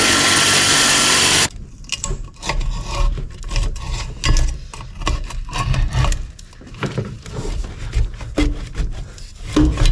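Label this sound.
cordless ratchet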